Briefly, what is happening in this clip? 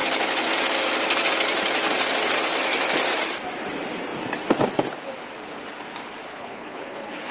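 Packing-line machinery with a conveyor running with a steady, dense rattle and hum.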